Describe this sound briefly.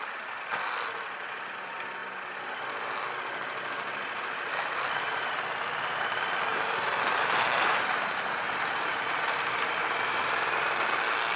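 Road and engine noise inside a moving car, picked up by a dashcam microphone as a steady rushing noise.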